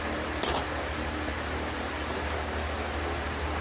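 A single sharp click about two thirds of a second in as the binder clip pinching the ink supply hoses is released, over a low steady hum.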